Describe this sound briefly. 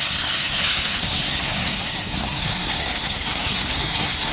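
An engine-driven homemade circular sawmill running steadily, its large blade sawing a mahogany beam.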